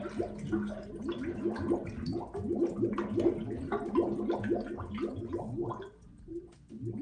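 Toilet bowl gurgling on its own, a quick run of glugs a few times a second, easing off briefly about six and a half seconds in and then starting again. The owner is unsure whether the drain is blocked or water is being drawn elsewhere in the plumbing.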